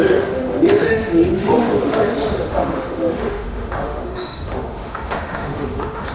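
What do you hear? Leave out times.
Table tennis rallies: a ball clicking off bats and bouncing on the table again and again, each hit with a short high ping, in a reverberant hall.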